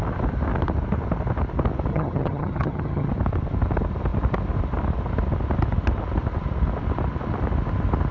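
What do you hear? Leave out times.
Wind buffeting the microphone on a moving motorcycle, a steady low rumble over the running engine and road noise.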